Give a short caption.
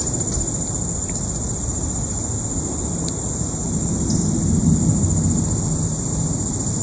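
Steady high-pitched insect chorus, a continuous shrill trill typical of crickets or katydids in woodland, with low rustling underneath and a few faint ticks.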